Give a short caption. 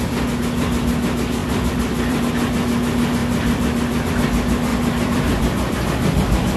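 Brastemp 14 kg top-load washing machine in its spin cycle, the drum spinning an unbalanced load of rugs and floor cloths.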